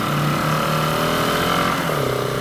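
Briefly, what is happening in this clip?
Motorcycle engine running under way on the move, its pitch shifting a few times as the throttle changes, with wind rush on the helmet-mounted microphone.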